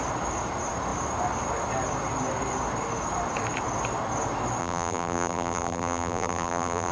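Crickets chirping in a steady, high-pitched trill over an even background hiss.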